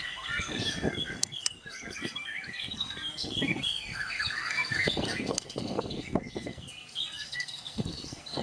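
White-rumped shama singing a long, varied run of quick chirps and whistles. Repeated dull low thumps and rustles sound underneath.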